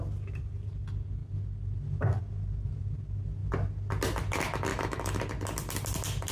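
A deck of tarot cards being shuffled by hand: a few separate card slaps in the first half, then a fast run of crisp card clicks from about halfway in until just before the end.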